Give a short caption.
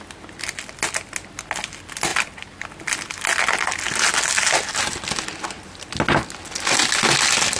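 Bubble wrap and plastic packaging crinkling and rustling in irregular bursts, with many small sharp clicks, as it is snipped with small scissors and pulled off a small packed item.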